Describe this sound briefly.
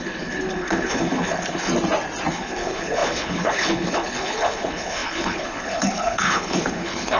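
A metal spoon stirring milky vermicelli payasam in a steel pot, scraping and knocking against the pot now and then.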